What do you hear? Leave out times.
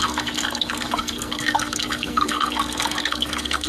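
Water trickling and splashing in a small turtle tank, with scattered small knocks and splashes as a hand reaches into the water to catch a turtle; a steady low hum runs underneath.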